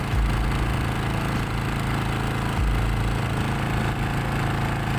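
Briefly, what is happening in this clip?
A small engine running steadily.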